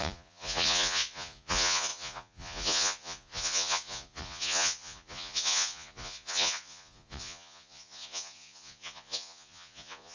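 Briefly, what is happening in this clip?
Glossy clear-glue slime being squeezed, pressed and stretched by hand, giving dense, irregular sticky crackles, pops and squelches.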